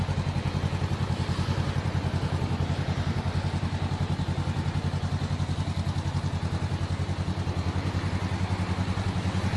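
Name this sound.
motorcycle engine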